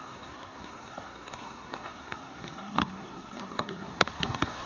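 Rain: scattered sharp drops hitting leaves and ground over a soft steady hiss. A low steady buzz comes in for about a second just past the middle.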